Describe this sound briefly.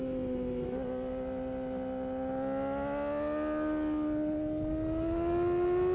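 Yamaha R6's inline-four engine through an Akrapovic Evolution Racing exhaust, running at high revs under way.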